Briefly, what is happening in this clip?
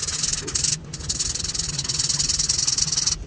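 Twin-tip marker rubbed back and forth across paper while colouring in: a hissy scratching in long stretches of strokes, broken by short pauses between passes. A steady low hum runs underneath.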